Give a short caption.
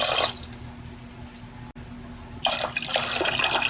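Water pouring and splashing from a glass measuring cup into a stainless steel pot of pickling liquid, in two pours.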